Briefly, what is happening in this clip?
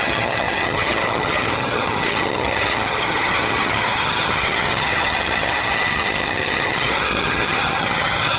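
Ford 5610 tractor's diesel engine running hard under load as the tractor pulls wheelies, its front end lifting off the ground. It runs loud and steady.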